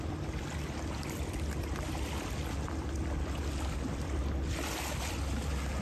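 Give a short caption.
Wind buffeting the microphone, a strong low rumble over a steady rushing hiss.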